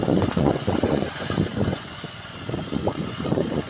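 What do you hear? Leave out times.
Motorcycle running at low speed over a bumpy dirt track: an uneven engine rumble with knocks and jolts from the ride.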